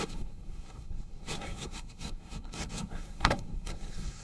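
A fibre cement roof slate scraping and knocking against the neighbouring slates in several short strokes as gloved hands push and settle it into position.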